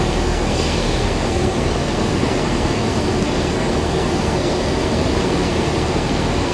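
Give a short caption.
Freight train passing: a steady rumble and rolling noise of wagons on the rails that hardly changes.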